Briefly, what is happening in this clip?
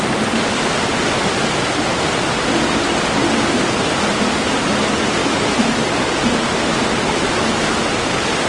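Brook water rushing over a small waterfall or cascade.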